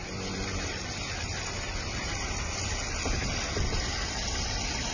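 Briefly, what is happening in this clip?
Steady rushing roar of a flooded river running high under a bridge, with wind buffeting the microphone in low rumbles.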